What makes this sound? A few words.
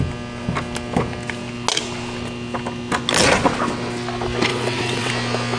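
electrical hum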